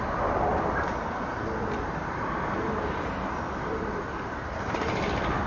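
A pigeon cooing faintly in a series of soft, low phrases over a steady low background rumble, with one brief high tone about three seconds in.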